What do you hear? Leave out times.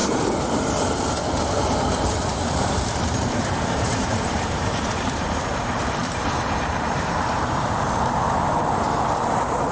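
Tram running along street track: a steady rumble of its wheels on the rails.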